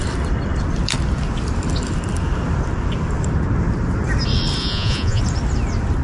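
Steady low outdoor rumble on the microphone, with one sharp click about half a second in and a brief high chirping whir about four and a half seconds in, as a baitcasting rig is cast and worked.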